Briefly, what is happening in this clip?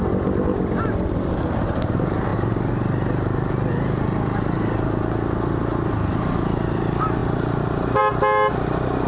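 A pack of motorcycles running close together with a steady engine rumble, punctuated by horn toots.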